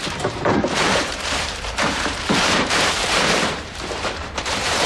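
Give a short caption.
A black plastic garbage bag rustling and crinkling in irregular bursts as clothes are stuffed into it.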